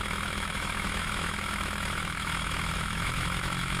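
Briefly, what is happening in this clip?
Cessna 150's four-cylinder Continental O-200 engine and propeller.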